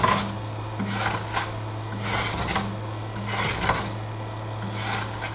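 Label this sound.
rubbing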